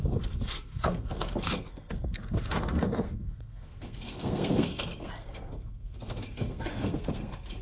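Repeated knocks and clatters of gear being handled on a pickup truck's hard plastic bed liner, over a low rumble of wind on the microphone.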